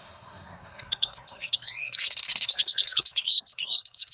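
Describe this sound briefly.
Wild-caught European goldfinch singing: phrases of fast twittering notes and rapid buzzy trills, broken by short pauses.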